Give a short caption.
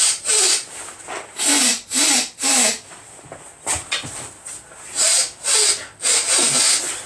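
A man making a series of short, forceful breathy hisses and huffs, about a dozen in two runs with a pause between.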